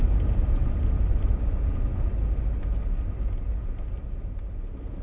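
Diesel truck driving along a gravel dirt road: a steady low rumble of engine and tyres, easing off somewhat toward the end.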